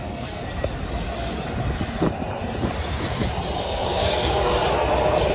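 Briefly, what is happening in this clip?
Mack roll-off truck's diesel engine and tyres as it pulls through a turn close by, growing louder as it nears, with a few knocks and rattles from the truck and its roll-off container.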